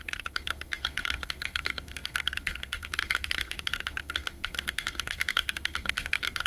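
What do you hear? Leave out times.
Typing on a custom mechanical keyboard: a KBD67 V3 aluminium-case board with lubed Strawberry Milk tactile switches on an FR4 plate, no case foam, and GMK keycaps, giving a deeper, thocky keystroke sound.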